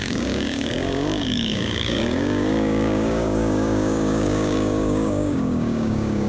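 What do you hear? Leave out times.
Kawasaki KFX 700 V-Force quad's V-twin engine being ridden.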